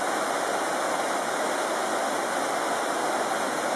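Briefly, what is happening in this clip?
Chenuis Falls, a mountain waterfall, pouring over rocks close by: a steady, unbroken rush of water.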